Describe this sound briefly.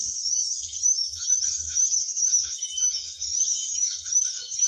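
Small birds chirping in a dense, continuous high-pitched chatter, with a repeated lower call note running underneath.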